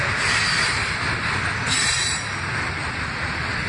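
Freight train cars rolling past: a steady rumble and rush of steel wheels on the rails, with brief sharper hissing rises about half a second and two seconds in.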